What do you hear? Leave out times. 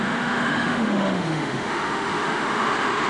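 Ural six-wheel-drive army truck's engine running as it fords a fast river, over the steady rush of the water and the spray thrown by the wheels.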